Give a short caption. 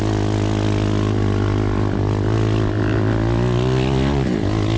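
Honda CRF125F's single-cylinder four-stroke engine running hard under a rider on a motocross track, its pitch rising and falling as the throttle opens and closes and the gears change.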